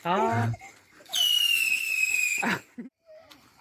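A whistling firework (chiflador) going off: one loud, high whistle that falls slightly in pitch over about a second and a half and then cuts off suddenly. A short shout comes just before it.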